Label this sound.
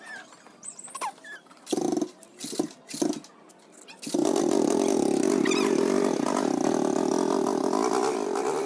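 ATV engine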